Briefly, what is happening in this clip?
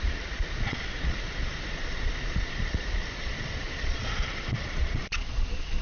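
Handling noise of a spinning rod and reel being cranked on a lure retrieve from a kayak: irregular low knocks and rumble close to the microphone.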